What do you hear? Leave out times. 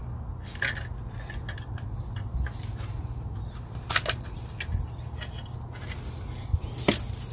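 Hard plastic parts of a Rescue reusable wasp trap clicking and knocking as the trap is taken apart and emptied of dead wasps.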